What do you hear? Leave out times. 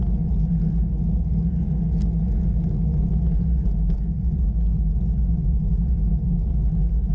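Steady low rumble of wind and road vibration picked up by a bicycle-mounted camera riding up a rough tarmac lane, with a few faint ticks.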